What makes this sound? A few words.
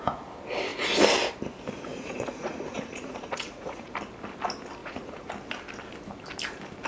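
chewing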